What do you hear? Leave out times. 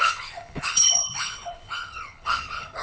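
Two desk service bells dinged again and again as cats press them, each ding ringing on briefly.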